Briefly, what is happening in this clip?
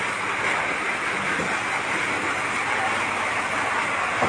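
Fire trucks and water tankers running their engines and pumps: a steady, unbroken din.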